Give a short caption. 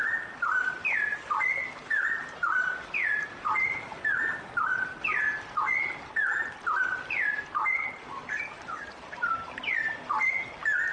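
Female straw-headed bulbul (cucak rowo) calling in a long unbroken run.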